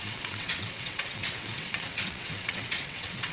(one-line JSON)
{"title": "enscherange, rackesmillen, gear drive - enscherange, rackesmillen, gear drive 02", "date": "2011-09-23 21:46:00", "description": "On the first floor of the mill. The sound of the gear drive and the silent sound of milled flour recorded inside the mechanic.\nEnscherange, Rackesmillen, Zahnradgetriebe\nIm ersten Stockwerk der Mühle. Die Klänge des Zahnradgetriebes und das leise Rieseln von gemahlenem Mehl aufgenommen innerhalb der Mechanik\nAu premier étage du moulin. Le bruit de l’engrenage et le léger bruit de la farine moulue, enregistrés à l’intérieur du mécanisme.", "latitude": "50.00", "longitude": "5.99", "altitude": "312", "timezone": "Europe/Luxembourg"}